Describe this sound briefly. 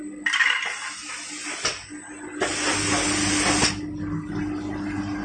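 Automatic spray-painting machine's spray gun hissing as it sprays, cutting off briefly several times, over a steady machine hum and water running in the booth's water curtain.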